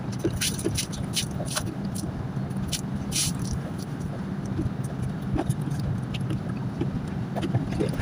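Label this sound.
water splash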